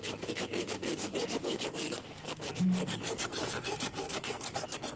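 Rapid crackling and rasping of a Calathea lutea clump's fibrous roots and stalks being pried and torn apart by hand at the root ball, with a brief low hum about two and a half seconds in.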